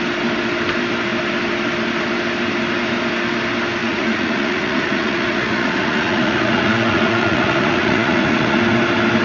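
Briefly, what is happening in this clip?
Steady whirring hum and hiss of a kitchen fan running.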